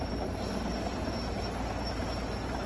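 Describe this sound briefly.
Sikorsky S-64 Skycrane heavy-lift helicopter hovering with a slung load.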